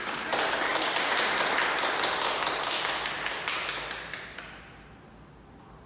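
A small group applauding: a quick patter of hand claps that starts suddenly and dies away after about five seconds.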